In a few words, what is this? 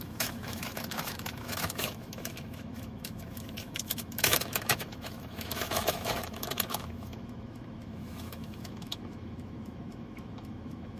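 packaging rustle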